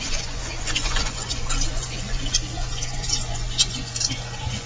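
Light, sharp clicks of a computer mouse and its scroll wheel at uneven intervals, over a faint steady low hum.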